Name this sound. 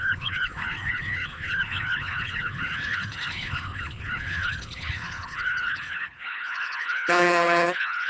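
goose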